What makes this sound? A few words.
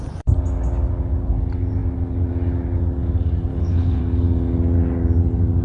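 propeller aircraft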